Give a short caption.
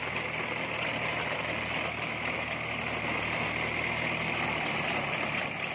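Tractor diesel engine running under load, driving a tractor-mounted chain trencher whose cutting chain churns through soil as it digs a trench. The sound is steady and continuous throughout.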